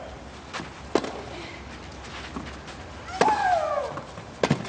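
Tennis rally: racket strikes on the ball ring out as sharp cracks every second or so. About three and a half seconds in, one stroke comes with a player's long shriek that falls in pitch.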